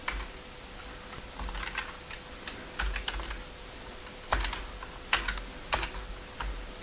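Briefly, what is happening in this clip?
Computer keyboard typing in short, irregular bursts of keystrokes with pauses between them, as a project name is typed, partly erased and retyped. A faint steady hum lies underneath.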